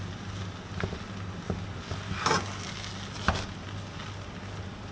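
Metal spoon stirring fried rice in a pot: soft scraping with a few light clicks of the spoon against the pan, over a steady low hum.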